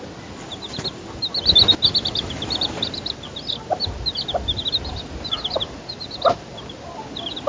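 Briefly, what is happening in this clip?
Young chicks peeping softly beside a brooding hen.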